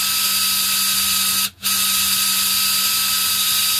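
Small electric motor of a remote-controlled Meccano traction engine model running its steering gear through a train of brass gears: a steady whine that stops briefly about one and a half seconds in and then starts again.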